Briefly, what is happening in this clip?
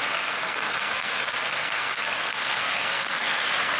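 Noodles and vegetables sizzling in a pan over a small camping gas stove: a steady, even sizzle with a few small pops.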